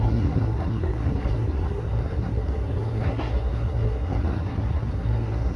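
Electric commuter train rolling into a station platform, heard from inside the driver's cab: a steady low rumble from the running gear, with one faint click a little under three and a half seconds in.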